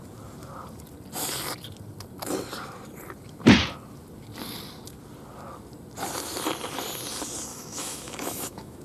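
Someone eating roast chicken by hand in plastic gloves: scattered bites, chewing and handling noises, with one sharp knock about three and a half seconds in.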